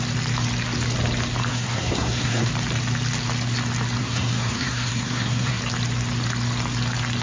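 Pork belly and other meat sizzling steadily on a hot electric raclette grill plate, with fine spitting crackles of fat.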